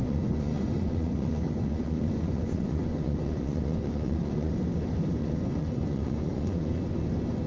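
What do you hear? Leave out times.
Steady roar inside a jet airliner's cabin during the climb after takeoff: turbofan engine and airflow noise heard at a window seat beside the wing engine, with a steady low hum and a faint high whine over it.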